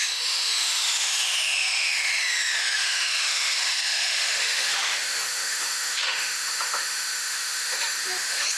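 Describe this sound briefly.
Angle grinder grinding the faces of 5160 leaf-spring steel clean, its motor whining steadily.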